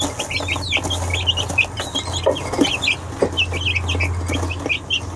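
A group of young silkie chicks peeping continuously, many short high chirps overlapping, with a few light pecking knocks at the feed dish, the sharpest about two seconds in. A steady low hum runs underneath.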